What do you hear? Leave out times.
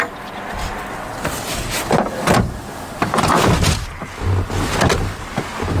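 A series of sharp knocks and clatters.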